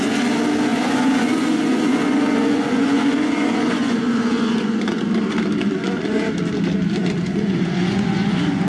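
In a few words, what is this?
race car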